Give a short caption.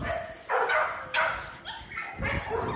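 XL pitbull puppies barking and yipping as they play-fight. There are several short barks in a row.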